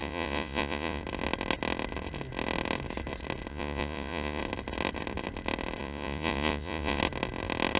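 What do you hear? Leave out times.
Passenger train running, heard from inside the carriage: a steady rumble and running noise without a break.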